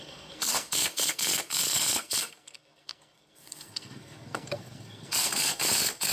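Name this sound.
impact wrench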